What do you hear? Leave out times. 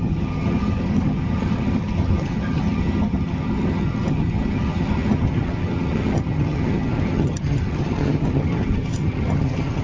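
103 series electric train running at a steady speed: the MT55A traction motors and gears give a steady hum over low wheel-and-rail rumble.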